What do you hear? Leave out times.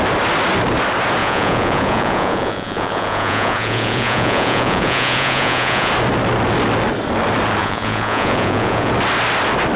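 RC model aeroplane's motor and propeller heard from a camera mounted on the plane, buried in loud wind rush over the microphone.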